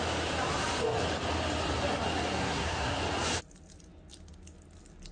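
Steady machine noise from the baking workshop, with a faint high tone, cutting off abruptly about three and a half seconds in. After that it is quiet, with a few faint crackles as a baked ox tongue pastry is pulled apart by hand.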